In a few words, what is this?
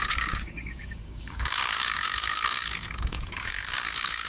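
fishing reel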